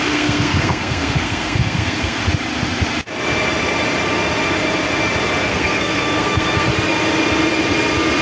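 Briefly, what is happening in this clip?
Diesel engine and drivetrain of a SANY motor grader running steadily as the grader drives along a road, with a steady whine over the engine note.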